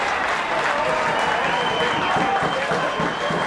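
Football crowd cheering and applauding a goal, with shouting voices mixed into the clapping.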